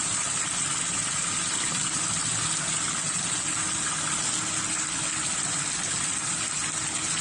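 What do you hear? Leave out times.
Tap water gushing steadily into a tub where a plastic basket of shucked scallops is being washed, with some splashing as hands stir the scallops.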